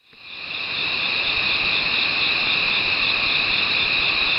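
A steady chorus of crickets chirping at night, fading in from silence just under half a second in.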